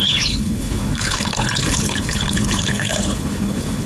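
Tea being poured from a teapot into a small porcelain cup, a faint splashing trickle starting about a second in and stopping about two seconds later.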